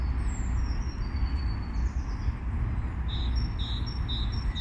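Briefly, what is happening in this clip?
Spring birdsong: several small birds chirping and singing in quick, repeated notes and short trills, over a steady low rumble.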